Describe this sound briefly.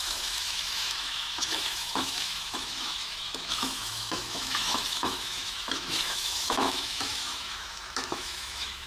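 Raw chicken pieces sizzling in a nonstick pan with onion, tomato and spices while a slotted spatula stirs them, scraping and clicking against the pan at irregular moments.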